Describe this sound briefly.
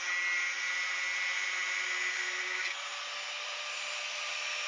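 Black & Decker 820 W angle grinder with a cut-off wheel grinding through thick steel rebar under load.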